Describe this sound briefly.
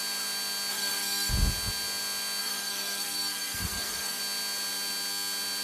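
Steady hum made of several faint level tones.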